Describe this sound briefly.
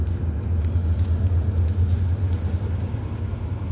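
Car cabin noise while driving.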